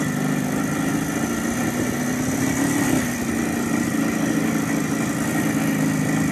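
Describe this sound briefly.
A motor engine running steadily.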